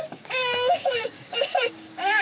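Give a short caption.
A toddler crying and whining, a string of about five short, high-pitched wavering cries with brief pauses between them.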